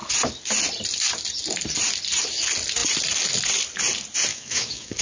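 Thin plastic bag crinkling and rustling as it is handled, in a quick, irregular run of crackles.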